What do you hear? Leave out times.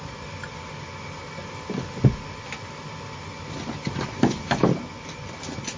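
Gas furnace draft inducer fan motor running with a steady whine, while irregular clicks and knocks come and go from handling at the open cabinet.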